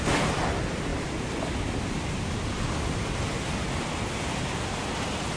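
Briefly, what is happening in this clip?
Stormy sea: a steady rush of heavy waves.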